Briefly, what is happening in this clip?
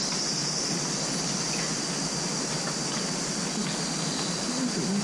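Rainforest insect chorus: a steady high buzzing drone.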